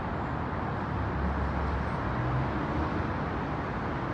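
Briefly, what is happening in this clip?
Distant city road traffic heard from high above.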